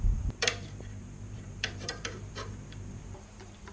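A loud low rumble stops about half a second in. Light metallic clicks and taps follow as copper tubing is handled, a few scattered knocks with a brief ring, over a faint steady low hum.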